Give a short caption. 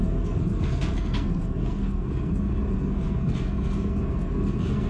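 KTM 1290 Super Adventure's V-twin engine running at a steady cruising speed on the move, under a continuous rush of wind and road noise.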